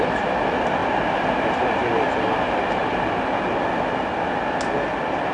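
Wagons of a loaded aggregates freight train rolling past and away on the track: a steady rumble of wheels on rail with a faint ringing tone and a few light clicks.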